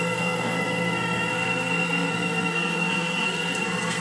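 Tormach PCNC1100 mill's Y-axis drive jogging the table at constant speed: a steady whine made of several fixed pitches that does not change in pitch or loudness.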